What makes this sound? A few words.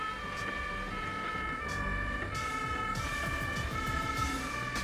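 siren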